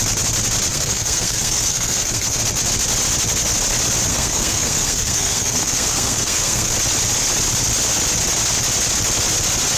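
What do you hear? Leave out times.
Nitromethane-burning, supercharged 500-cubic-inch Top Fuel Hemi engine running at a pit warm-up, heard from right beside the car and loud enough to saturate the recording.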